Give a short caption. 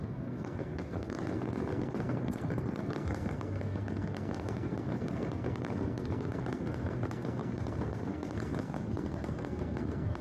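Aerial fireworks display: a dense, unbroken run of bangs and crackling from many shells bursting one over another.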